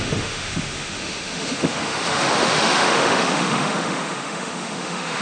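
Small waves washing on a shingle beach: a hiss of surf that swells about two seconds in and fades away, with some wind rumble on the microphone at first.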